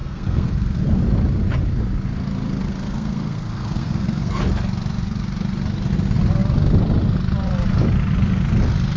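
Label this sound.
go-kart engine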